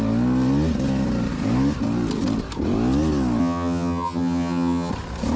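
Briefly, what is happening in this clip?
Beta 200RR two-stroke dirt bike engine revved up and down again and again as it climbs through technical trail, its pitch rising and falling with each throttle burst.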